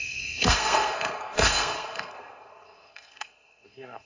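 Two 9mm pistol shots from a SIG P365 XL, about a second apart, each a sharp crack trailed by a fading echo. Crickets chirp steadily in the background.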